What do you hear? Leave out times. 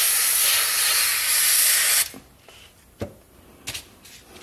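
Gravity-feed airbrush spraying paint.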